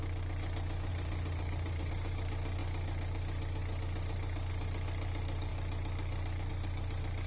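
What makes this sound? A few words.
boat engine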